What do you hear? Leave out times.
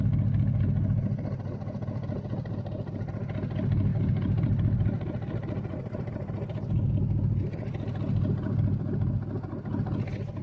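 2002 Chevrolet Silverado pickup's engine running with a loud exhaust: a deep, steady rumble that swells louder and eases off several times.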